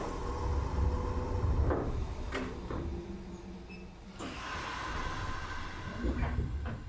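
Nishitetsu 5000 series electric train heard from inside while running: a steady low rumble of wheels on rail. There is a sharp knock right at the start and several shorter knocks after it.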